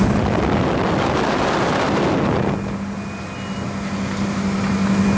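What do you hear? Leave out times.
Ski tow boat's engine running steadily at pulling speed, a constant low hum, under the rush of water and wind that swells and fades a few times as the skier cuts back and forth.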